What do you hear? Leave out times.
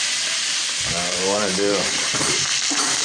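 Ribeye steak frying in butter in a pan: a steady sizzle throughout.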